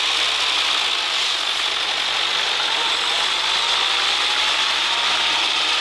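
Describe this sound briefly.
1980 UAZ-469 off-roader's four-cylinder petrol engine working through deep snow, its revs rising and falling again and again.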